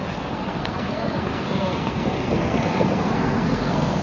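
A motor vehicle's steady low rumble that swells about halfway through and eases again near the end.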